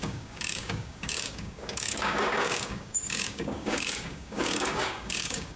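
Ratchet spanner clicking in repeated strokes, about two a second, tightening the bolts that hold new flail chains on a muck spreader rotor.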